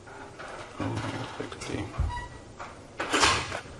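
Indistinct handling and movement noises: scattered rustles, a low thud a little past two seconds in, and a louder half-second rustle or scrape near the end.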